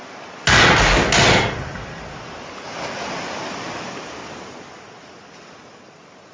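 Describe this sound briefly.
Pistol shots.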